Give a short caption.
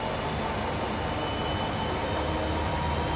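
Commercial front-loading washing machine spinning its drum: a steady rushing hum with a faint motor whine that climbs slowly in pitch and grows a little louder as the spin builds.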